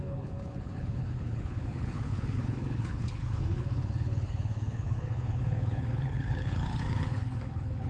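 Street traffic ambience: motor vehicle engines, cars and motorcycles, running steadily with a low, continuous rumble.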